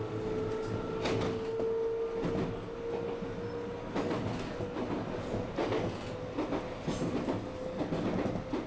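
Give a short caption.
JR 221 series electric train picking up speed, its traction motor whine rising slowly and steadily in pitch, with wheels clicking over rail joints, heard from inside the front car.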